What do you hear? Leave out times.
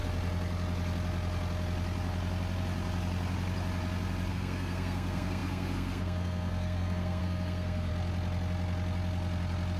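Mahindra Arjun Novo 605 DI 4WD tractor's four-cylinder diesel engine running at a steady speed as it drives through mud.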